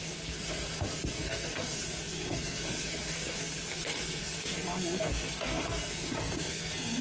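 Onions frying in a pan on a gas burner, a steady sizzling hiss. Over it, a cardboard box and plastic packaging crackle and crinkle in short scattered bursts as they are handled, with a louder thump near the end.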